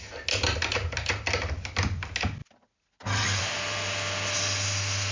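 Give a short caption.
Clicks and knocks of clamps and wooden parts being handled and tightened. After a sudden cut, a steady hiss with a low hum follows.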